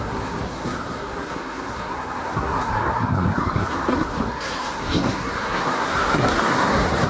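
A small flatbed truck drives past close by on a brick-paved street. Its engine and tyre noise grow louder from about two and a half seconds in and peak near the end.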